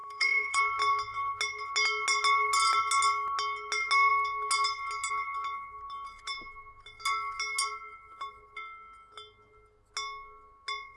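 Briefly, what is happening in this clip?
Wind chimes ringing, struck irregularly and often by the wind, the same few tones ringing on and overlapping.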